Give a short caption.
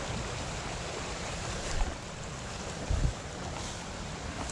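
Steady rush of a shallow creek running over rocks and a low falls.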